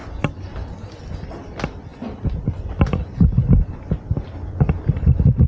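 Footsteps on stone paving, sharp clicks about a second apart, with heavier low thuds from about two seconds in.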